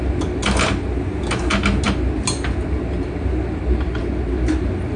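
Irregular clicks and clacks from an opened-up embroidery machine's mechanism as its handwheel is turned by hand and parts around the hook area are handled, over a steady low hum.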